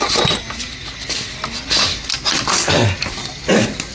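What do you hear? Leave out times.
Small brush-cutter engine being handled and readied for a start test: several separate knocks, clatters and scrapes, a few with a short falling whirr, and no engine running.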